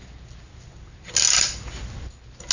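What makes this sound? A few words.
ratchet wrench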